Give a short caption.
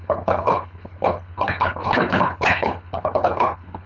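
Plastic sport-stacking cups clacking against each other and the tabletop in rapid runs of clicks as they are stacked up into pyramids and swept back down, with pauses between runs. A steady low hum lies underneath.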